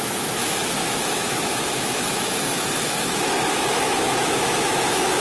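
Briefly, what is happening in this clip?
F-16 fighter jet engines running on the ground.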